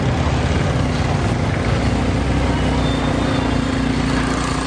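A motorbike engine running steadily close by, over the continuous low rumble and general noise of a busy street market.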